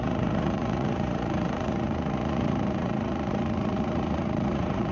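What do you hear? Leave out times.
Motorboat engine running steadily, a loud, even drone with several low steady tones and no change in speed.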